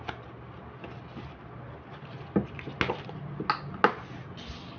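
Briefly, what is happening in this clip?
Sharp clicks, taps and rustles of hands picking Java plums (duhat) off their stems and handling the leafy branches on a plate.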